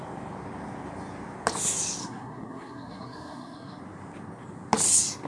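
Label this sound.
kick impact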